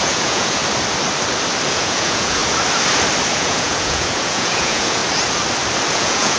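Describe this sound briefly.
Steady wash of surf: small waves breaking and running up a sandy beach.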